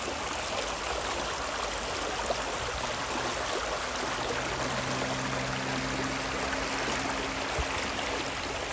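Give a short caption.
The Spree river rushing steadily.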